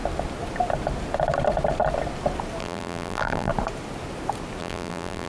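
Underwater clicks and knocks from spearfishing gear being handled, heard through the camera housing. A quick run of clicks comes about a second in, then a single sharper knock about three seconds in, over a faint steady underwater hiss.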